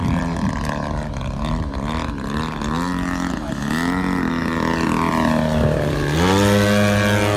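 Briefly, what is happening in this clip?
Engine and propeller of a 103-inch Laser radio-controlled aerobatic plane, powered by a GP-123 engine, in flight.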